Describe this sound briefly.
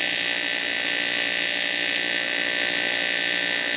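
AC TIG welding arc on 16-gauge aluminum tube at about 75 amps, giving a steady, even buzz.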